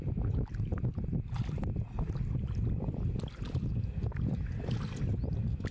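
Hands groping and splashing through sticky mud and shallow water, with repeated wet squelches and sloshes, over a steady low rumble of wind buffeting the microphone.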